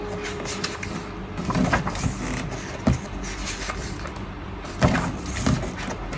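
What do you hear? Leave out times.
Pages of a large glossy photo book being turned and smoothed flat by hand: a series of stiff paper swishes and rustles.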